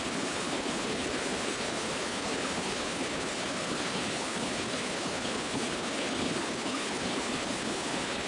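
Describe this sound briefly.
Waterfall: a steady, unbroken rush of falling water, even in level throughout.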